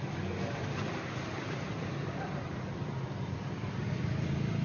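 Steady low rumble of a moving car heard from inside the cabin: engine and tyre noise on a wet road, growing a little louder near the end.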